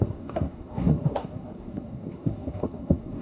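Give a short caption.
Scattered, irregular faint clicks and light knocks.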